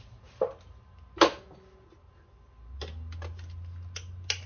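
Sharp metallic clicks and clinks of hand tools, a 10 mm socket on an extension being handled and set onto a bolt. There are a few single clicks early on, then a quicker run of lighter clicks in the second half. A faint steady low hum starts about three seconds in.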